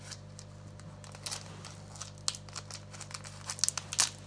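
Foil Pokémon booster pack wrapper crinkling and crackling in the hands as it is picked and torn open, in scattered small crackles, the loudest cluster about four seconds in.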